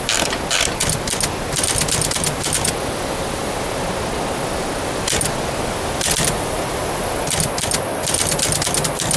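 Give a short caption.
Manual typewriter keys clacking in irregular runs.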